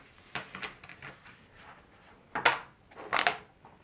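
Short rustling and scraping handling noises: a few soft ones in the first second, then two louder ones in the second half.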